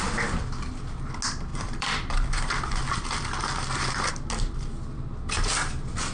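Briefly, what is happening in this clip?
Plastic shrink-wrap crinkling and tearing as a sealed hockey card box is unwrapped and opened, with irregular handling rustle and a few sharp knocks.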